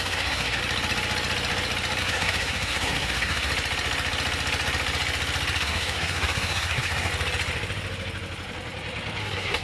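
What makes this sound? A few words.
boat engine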